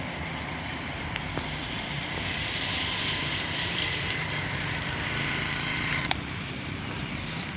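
Steady outdoor street ambience: a faint wash of distant road traffic that swells slightly in the middle.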